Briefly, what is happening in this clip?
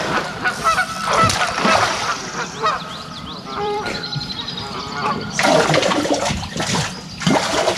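Geese honking repeatedly, many calls overlapping.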